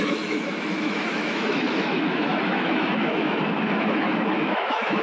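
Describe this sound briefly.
Corn curl snack extrusion line running.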